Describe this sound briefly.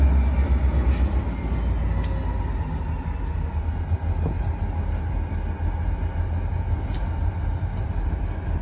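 Two Maine Central diesel-electric locomotives pulling a cut of tank and container cars away during yard switching, their engines running with a deep, steady rumble.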